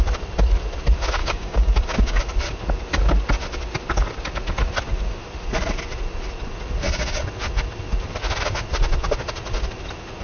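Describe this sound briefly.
Irregular knocks, clicks and rustles as glued-up pine boards and bar clamps are handled and wiped down on a wooden workbench, with a few sharper knocks now and then.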